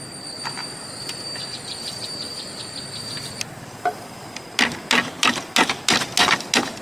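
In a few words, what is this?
knocking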